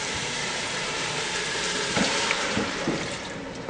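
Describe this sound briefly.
Kitchen tap running steadily, filling a plastic pitcher with water.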